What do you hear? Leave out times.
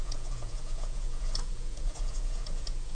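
Stylus tapping and scratching on a tablet screen during handwriting, with short, sharp clicks scattered irregularly, over a steady low hum.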